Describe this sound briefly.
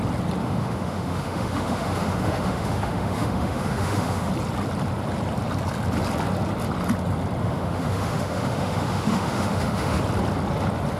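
Steady low drone of a passing small container ship's engine, mixed with constant wind noise on the microphone and the sound of waves.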